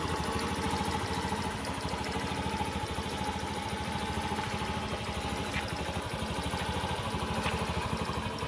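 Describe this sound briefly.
Honda Little Cub 50's 49 cc four-stroke single-cylinder engine idling steadily.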